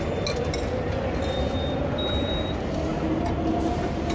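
Steady din of a busy metro station concourse with people talking. A click sounds about half a second in, then two short high beeps from a ticket gate's card reader.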